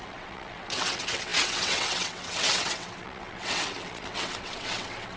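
Thin tissue paper rustling and crinkling in several bursts as it is pulled back from a pair of shoes in a cardboard shoebox, with a short knock near the end.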